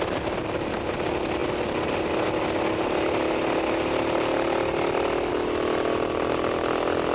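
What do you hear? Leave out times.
Racing kart engine running at high revs under racing load, its buzzing note wavering with throttle through the corners.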